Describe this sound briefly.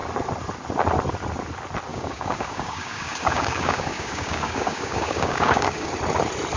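Riding a motorbike through city traffic: the engine running under steady wind buffeting on the microphone.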